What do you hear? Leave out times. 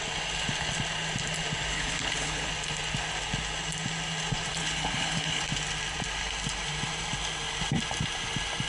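Muffled underwater sound picked up by a camera in a waterproof housing: irregular splashing, bubbling and sharp knocks.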